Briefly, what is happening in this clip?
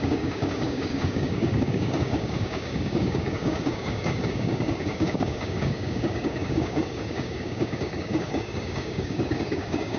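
A WDP4D diesel locomotive, with an EMD two-stroke engine, passes close by.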